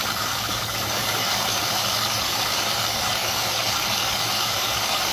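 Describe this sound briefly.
Water and compressed air spraying under pressure out of an Ingersoll Rand air compressor tank's drain valve.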